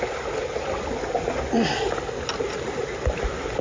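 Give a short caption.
Small waves lapping and washing against a rocky shore, a steady watery wash.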